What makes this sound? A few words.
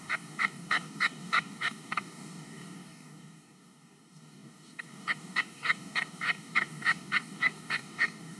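turkey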